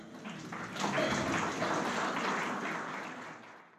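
Audience applauding: clapping that builds up about a second in, holds, then fades away near the end.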